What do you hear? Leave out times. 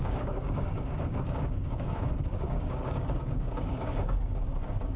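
Car running off-road across a rough, dry field: a loud, steady rumble of tyres and suspension jolting over the uneven ground, heard from inside the cabin.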